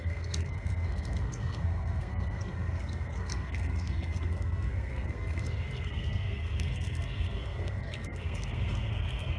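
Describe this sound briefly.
A cat chewing and gnawing raw chicken wings: a run of small irregular clicks and crunches, over a steady low rumble.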